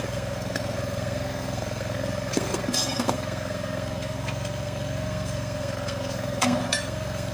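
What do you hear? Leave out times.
Sharp metallic clinks of a socket wrench knocking against bolts and brackets on a dump truck's rear suspension while the bump-stop bolts are worked loose.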